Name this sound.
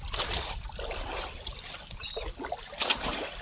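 water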